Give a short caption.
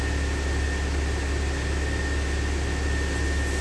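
LiAZ-5292.65 city bus running, heard from inside the passenger cabin: a steady low engine drone with a thin, steady high whine over it.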